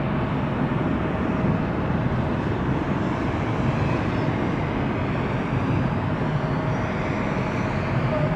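A formation of military helicopters flying past, a steady drone of rotors and turbine engines with a faint steady tone through it.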